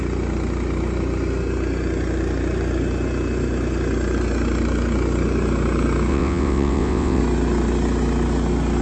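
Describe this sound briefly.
Gasoline engine of a Woodland Mills portable band sawmill running steadily under load as the band blade saws through an eastern cedar log.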